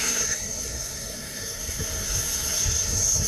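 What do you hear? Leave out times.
Blade 450 3D electric RC helicopter in flight: its electric motor and spinning rotor give a steady high-pitched whine, its pitch wavering slightly, over an irregular low rumble.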